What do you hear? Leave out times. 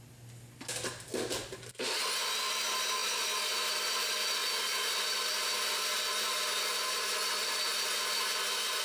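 Clicks and knocks as the blade lid is screwed onto a NutriBullet cup and the cup is pressed onto the motor base.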